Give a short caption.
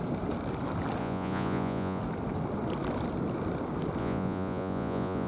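Sea water lapping and washing, a steady noisy wash with a few short sharp splashes or clicks scattered through.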